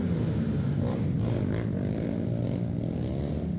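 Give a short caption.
Several sport quad ATVs racing together on a dirt track.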